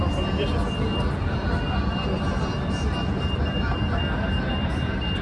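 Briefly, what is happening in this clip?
Busy city street ambience: passers-by talking and traffic running.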